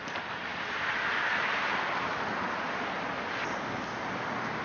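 Road traffic: cars passing on a busy city road, a steady rush of tyre and engine noise that swells about a second in.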